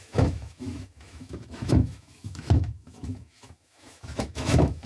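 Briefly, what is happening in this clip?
Irregular wooden knocks and thuds with stretches of rubbing and scraping, as boards and tools are handled on a plank workbench.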